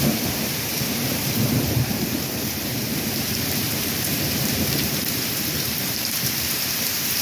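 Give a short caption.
Thunder rumbling over steady rain.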